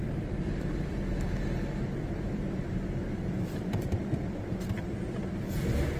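Steady low mechanical hum like an idling car engine. A few light clicks come about three and a half to five seconds in, and there is a brief rustle near the end.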